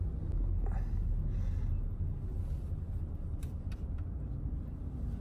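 Steady low rumble of a car as it is being parked, heard from inside the cabin, with a few faint clicks.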